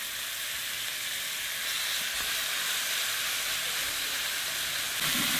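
Pronghorn backstrap searing in a hot cast-iron skillet with garlic butter: a loud, steady sizzle that grows a little louder about five seconds in.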